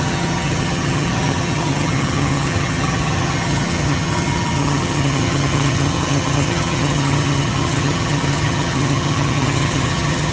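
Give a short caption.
Ditch Witch stand-on mini skid steer's engine running steadily while its loader bucket moves soil.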